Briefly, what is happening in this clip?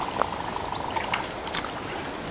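Small sea waves lapping and sloshing against shoreline rocks.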